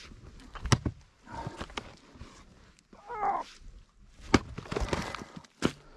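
Fiskars splitting axe chopping into firewood: three sharp strikes, the last two about a second and a half apart, with split wood clattering after the second.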